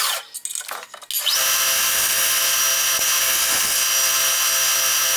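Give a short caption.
A homemade 2x72 belt grinder with a 1.5-horsepower motor runs while steel is ground against its abrasive belt.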